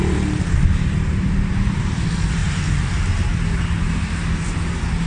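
Steady low rumble of city traffic, with no firework bangs.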